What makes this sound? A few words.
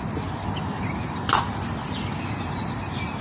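ambient noise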